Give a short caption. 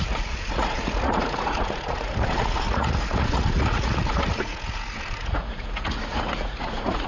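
Mountain bike ridden fast down a dirt singletrack. Tyre and trail noise comes with many sharp clicks and rattles from the bike over bumps, and a low wind rumble on the camera microphone.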